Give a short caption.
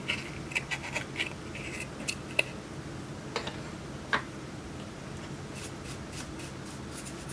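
Thin metal tool scraping and picking pressed eyeshadow out of a plastic compact palette, with short gritty scratches and sharp clicks against the pans. Later the scrapes give way to a run of faint quick ticks as a makeup brush is worked over the palette.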